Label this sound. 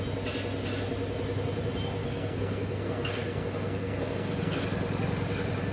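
spray gun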